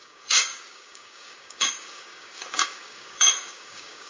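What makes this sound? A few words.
hatchet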